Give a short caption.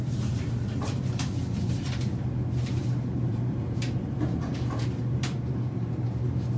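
Elevator car travelling between floors: a steady low hum with occasional light clicks.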